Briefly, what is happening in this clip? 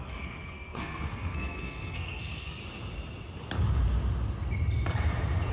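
Badminton rallies on several courts: many sharp racket strikes on shuttlecocks and players' footwork on the court mats, with the echo of a large hall.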